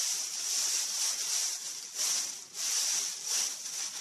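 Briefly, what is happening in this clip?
Plastic packaging rustling and crinkling as items are unpacked.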